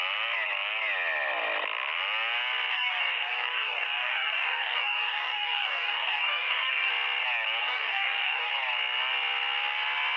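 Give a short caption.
STIHL 070 two-stroke chainsaw ripping a hardwood Merbau log lengthwise under full throttle.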